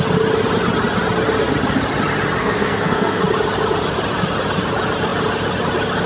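Steady din of running machinery in a ship's engine room, with a constant hum over it.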